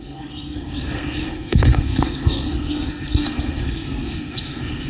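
Small birds chirping over faint background noise, with a couple of sharp knocks about two seconds in.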